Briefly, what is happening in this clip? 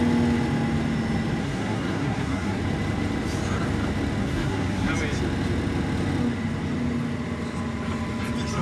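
Inside a Plaxton Centro bus on the move.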